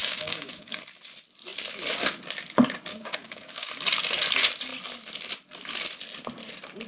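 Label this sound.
card pack wrapper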